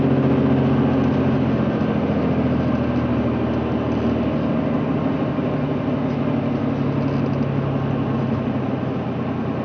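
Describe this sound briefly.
Inside the passenger cabin of a 2010 MCI D4500CL coach cruising at highway speed: its Cummins ISM diesel drones steadily under road and tyre noise.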